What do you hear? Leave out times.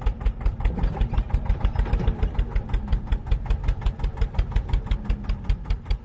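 Tractor engine running steadily at idle with a fast, even putt-putt beat.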